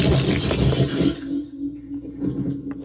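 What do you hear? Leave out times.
Mantic Hivemind fuzz pedal (a DOD Buzzbox clone), fed by a shaker box and with its knob turned to max, putting out a dense crackling harsh-noise fuzz over a low hum.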